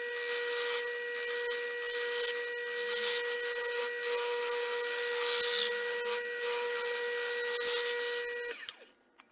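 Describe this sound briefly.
Sherline miniature lathe running with a steady motor whine and a high hiss while turning a small shaft.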